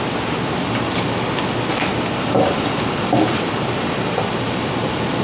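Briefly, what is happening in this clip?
Plastic bottles handled on a wooden table: a few soft knocks and faint clicks as a vinegar jug and a small juice bottle are picked up, set down and uncapped, over a steady low hiss.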